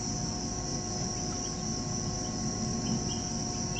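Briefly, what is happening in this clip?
A steady, high-pitched chorus of crickets trilling without a break, with faint short chirps scattered through it and a faint steady hum underneath.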